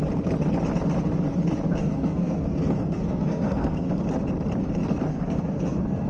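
Skyline luge cart rolling down the track: a loud, steady, low rolling noise from the wheels on the track.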